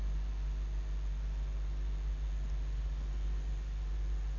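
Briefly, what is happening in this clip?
Steady electrical hum with an even hiss, unchanging throughout: mains hum and noise picked up by an open microphone.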